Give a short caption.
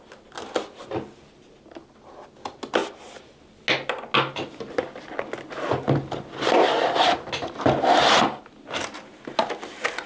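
Packaging being opened: a blade slitting the seal on a retail box, cardboard boxes slid apart and handled, and plastic wrapping crinkled and torn off, with scattered clicks and knocks.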